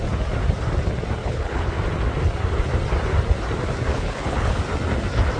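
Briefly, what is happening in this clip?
Ocean surf breaking and washing in, with wind buffeting the microphone in a low rumble.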